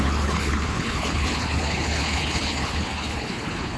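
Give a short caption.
Outdoor street ambience: a steady low rumble and hiss from road traffic and wind on the microphone.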